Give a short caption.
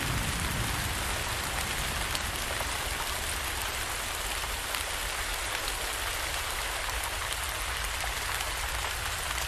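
Steady rain falling, with low rolls of thunder.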